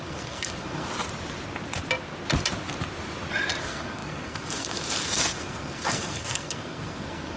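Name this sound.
metal tin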